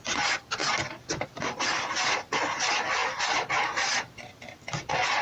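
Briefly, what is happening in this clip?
A spoon stirring coconut milk in a stainless steel pot, scraping and rubbing against the pot in irregular spells with short pauses between them.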